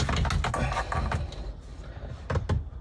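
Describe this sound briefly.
Irregular clicks, knocks and scraping of hands and tools working the plastic parts of a car's gear shift assembly and console.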